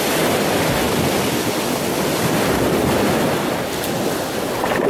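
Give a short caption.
Ocean waves breaking and rushing in surf close to the water's surface, with wind buffeting the microphone. The level swells and ebbs with the waves.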